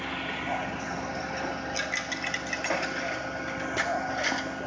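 Steady hum of vehicles idling and traffic, with a few short clicks and knocks from about two to four and a half seconds in.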